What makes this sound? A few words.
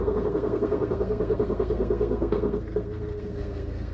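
drain pump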